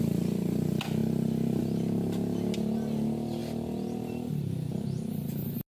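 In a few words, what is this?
motorcycle engine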